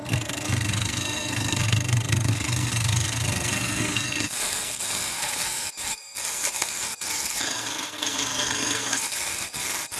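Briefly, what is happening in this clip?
Wood lathe running while a turning tool cuts into a spinning wood-and-resin pendant blank, a continuous rough scraping and cutting noise over the lathe's low motor hum.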